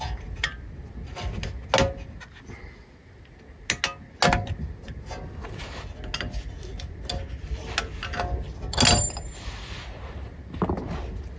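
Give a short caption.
Irregular metallic clinks, taps and clatter of hand tools against steel rear suspension and hub parts during hands-on disassembly.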